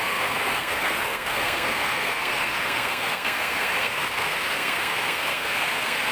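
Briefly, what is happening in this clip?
Heavy rain pouring down on a road and roofs, a steady dense hiss that does not let up.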